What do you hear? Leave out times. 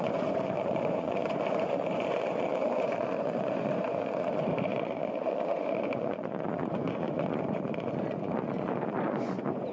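Skateboard wheels rolling fast down a concrete hill.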